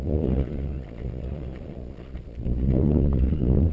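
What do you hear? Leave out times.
Wind buffeting a body-worn microphone in irregular low rumbling gusts, with footsteps on a gravel road underneath.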